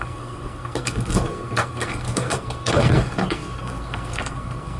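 Metallic clicks and rattles of a Schlage keypad deadbolt and door handle being worked by hand. One louder clunk comes about three seconds in as the door is pulled open.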